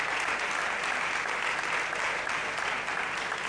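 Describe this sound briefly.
Audience applauding, gradually dying down.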